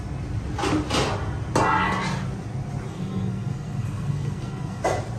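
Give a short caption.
Steel bowls and a steel jug knocking and clattering as the bowls are handled and stacked: about half a dozen separate knocks over a steady low hum.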